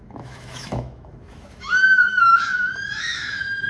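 A dog whining: one long, high-pitched whine starting about halfway through, held steady for about two seconds and falling off at the end. A short rustle of paper or card comes about half a second in.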